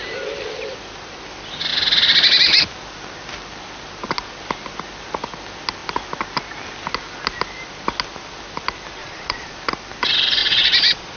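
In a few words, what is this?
chickadee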